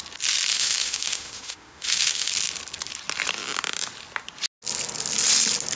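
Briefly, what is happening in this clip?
Slime being worked by hand in short crackling, squelching bursts.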